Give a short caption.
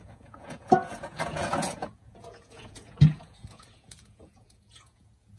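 Scattered knocks and clatter of metal cooking pots and containers being handled.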